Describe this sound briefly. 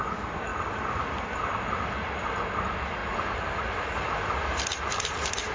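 A freight train hauled by a VR Class Sr3 (Siemens Vectron) electric locomotive approaches and draws level at speed. The rumble of wheels on rail grows steadily louder.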